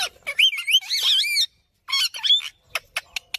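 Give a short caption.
Ring-necked parakeets squawking and screeching in quick, sweeping calls.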